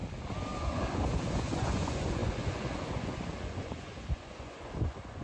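Sea surf breaking and washing in around the shallows, with wind rumbling on the microphone; the hiss of the breaking wave swells about one and a half seconds in and then eases.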